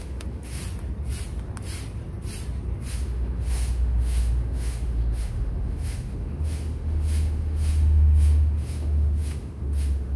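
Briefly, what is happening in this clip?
Leather slipper being hand-stitched.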